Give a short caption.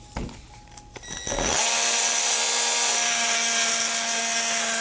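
Ryobi cordless oscillating multi-tool with a multi-material blade cutting into a small block of wood, running at a steady pitch with a high rasp.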